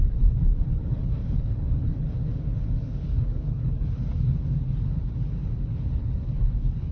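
Steady low rumble of a car in motion, heard from inside the cabin: engine and road noise.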